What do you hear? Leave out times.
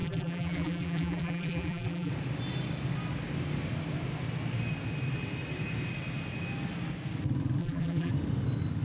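Road traffic on a rain-wet road: a steady wash of cars and motorcycles passing.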